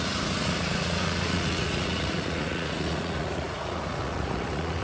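Pickup truck engine idling: a steady low rumble with a hiss over it.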